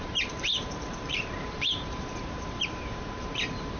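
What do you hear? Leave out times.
House finches chirping.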